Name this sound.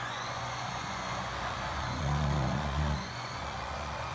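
reciprocating saw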